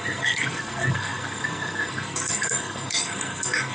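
Plastic sachet of tamarind soup mix crinkling as its powder is shaken and spooned into a pot of soup, with small spoon clicks. The crinkling comes in short bursts, mostly in the second half.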